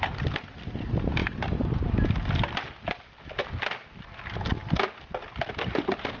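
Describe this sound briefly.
Many sharp, irregular clacks and knocks of sticks striking, over a low wind rumble on the microphone.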